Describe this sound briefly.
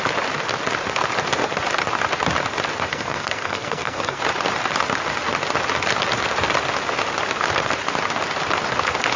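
Rain falling on an open fabric umbrella canopy: a dense, steady patter of many small drop impacts.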